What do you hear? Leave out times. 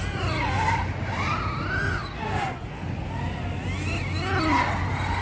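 A 250-size racing quadcopter flying on 2205 2300KV brushless motors with 5040 four-blade propellers. Its motors' whine rises and falls in pitch over and over as the throttle changes.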